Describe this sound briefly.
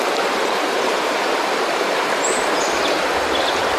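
Steady rushing of a shallow river running over stones and riffles.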